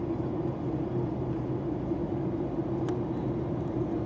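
Steady drone of an airliner cabin in flight: engine and airflow noise with a constant hum, and a faint tick about three seconds in.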